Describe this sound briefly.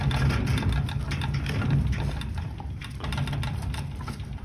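A small motor running with a steady low hum, with light clicking and rattling over it.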